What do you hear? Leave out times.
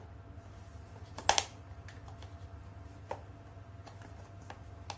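Hands handling a cardboard Fitbit Inspire HR box and its inner tray: scattered taps and clicks as the box is turned, opened and set down.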